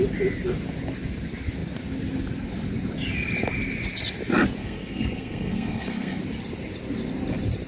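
Outdoor ambience around a feeding troop of rhesus macaques: a low rumble with faint animal calls. A quick run of low calls comes at the start, a thin high call about three seconds in, and a sharp click just after it.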